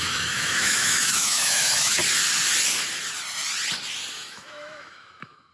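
Six F-class rocket motors on a sledgehammer head burning with a loud, steady jet-like hiss that wavers as the hammer is swung, then dies away over the last two seconds as the motors burn out. A couple of faint knocks come near the end.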